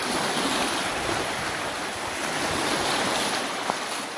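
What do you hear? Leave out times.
Choppy lake waves washing and splashing over shoreline boulders.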